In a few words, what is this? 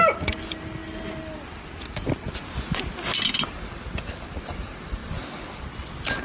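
rooster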